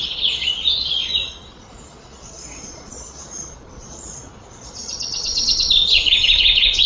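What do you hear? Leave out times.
Bird calling.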